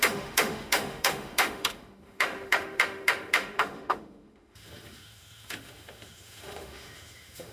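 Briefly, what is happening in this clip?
Hammer driving nails into wooden boards.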